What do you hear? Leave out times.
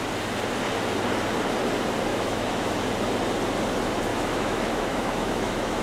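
Heavy storm surf breaking on a beach, a steady wash of noise.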